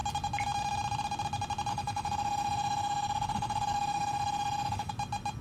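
EMF meter's audible alarm beeping at a single high pitch. The rapid beeps run together into a near-steady tone as the meter reads the smartphone's field, then break back into separate, slower beeps near the end.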